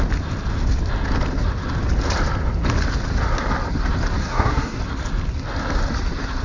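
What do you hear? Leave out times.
Mountain bike rolling downhill on a dirt trail strewn with dry leaves: steady tyre noise over dirt and leaves, with a constant low rumble of wind on the microphone.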